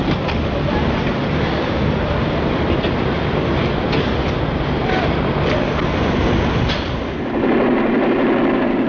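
Construction-site machinery running: a steady engine rumble with scattered knocks and clanks. About seven and a half seconds in, a steadier, higher-pitched engine drone comes in.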